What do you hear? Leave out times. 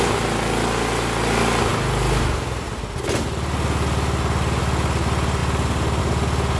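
Cub Cadet LT1045 riding mower's Kohler Courage 20 engine running steadily on its newly replaced carburetor, without surging.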